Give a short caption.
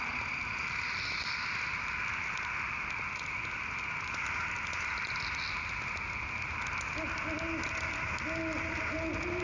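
Night ambience: a steady chorus of crickets trilling, with a campfire crackling in scattered sharp pops throughout.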